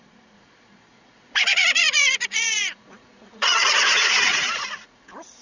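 A bird, fowl-like, calling loudly twice. The first call comes about one and a half seconds in and breaks into quick falling notes; the second, longer and harsher, follows about a second later.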